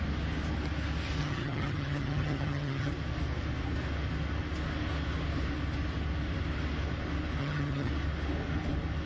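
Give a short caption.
Steady running noise inside an Intercity passenger coach travelling at speed.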